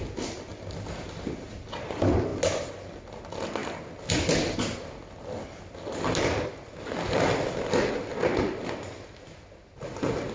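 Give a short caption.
Latex balloons being handled and pressed together, making irregular rubbing and squeaking noises with a few sharp knocks.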